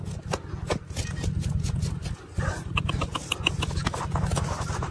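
A rapid, irregular series of sharp clicks and knocks over a steady low rumble, with a few short ringing ticks about halfway through.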